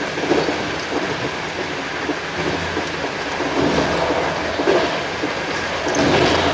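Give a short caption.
Steady rolling noise of a passenger coach of an express train at speed, heard from inside, with wheels clicking over the rails.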